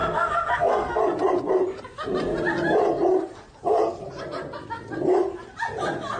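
A dog barking repeatedly in a loud string of barks with short gaps between them.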